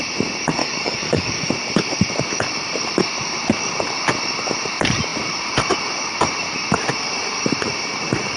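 Footsteps of a hiker walking on the swamp trail, about three steps every two seconds, one step a little louder about four and a half seconds in, over a steady high chirring of insects in the forest.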